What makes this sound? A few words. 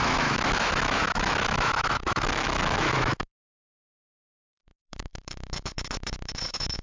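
motorcycle engine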